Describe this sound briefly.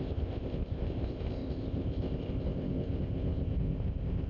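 Triumph Tiger 800 XC motorcycle engine running steadily at cruising speed, heard from the bike itself, mixed with wind rush on the microphone.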